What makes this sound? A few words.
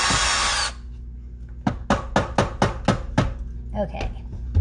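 drill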